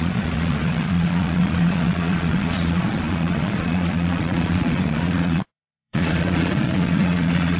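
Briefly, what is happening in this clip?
Steady low hum of a running engine over a faint outdoor hiss.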